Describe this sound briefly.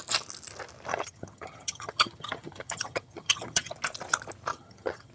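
Close-up sounds of a man eating chicken biryani and a chicken leg piece by hand: biting, tearing and chewing, a dense, irregular run of sharp crunches and clicks. There are thicker stretches of chewing about a quarter and half way through.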